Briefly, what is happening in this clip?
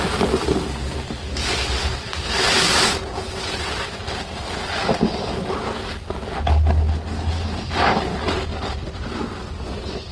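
A kitchen sponge loaded with dish soap and detergent powder squeezed and pressed by gloved hands: gritty crunching and squishing of the soapy paste, in irregular squeezes.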